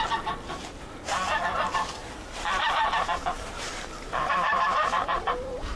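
Domestic goose honking in four bouts of rapid calls, each about a second long. The goose is worked up and calling in alarm over a dog.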